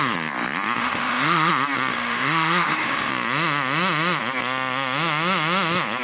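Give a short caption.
STIHL 070 two-stroke chainsaw running under load, ripping a plank of ulin (Bornean ironwood) lengthwise.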